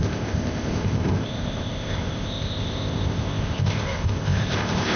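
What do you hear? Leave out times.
Glass-jar countertop blender blending papaya with milk into a shake.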